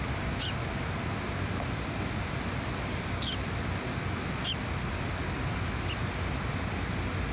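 Four brief, high-pitched animal chirps spaced a second or more apart, the last one faint, over a steady low background hiss.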